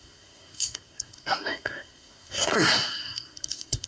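A person's voice making a soft, brief sound and then a louder cry that falls in pitch about two and a half seconds in. There are a few sharp clicks around a second in and near the end.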